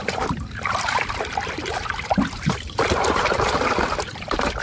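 Muddy water sloshing and splashing in a basin as a hand scrubs a toy gun under the water, in irregular strokes; the splashing gets louder about three seconds in.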